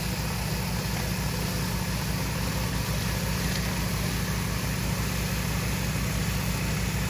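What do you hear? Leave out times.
Pressure washer's gas engine running steadily under an even hiss of high-pressure water spraying.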